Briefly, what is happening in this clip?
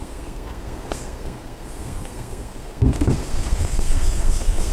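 Paper towel rubbed back and forth over a MacBook's glass screen, a rhythmic scrubbing that works toilet bowl cleaner in to strip the anti-glare coating.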